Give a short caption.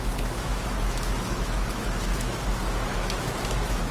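Steady rain with scattered drop ticks, layered over low steady hum tones: fixed frequency tones of about 55, 117 and 221 Hz.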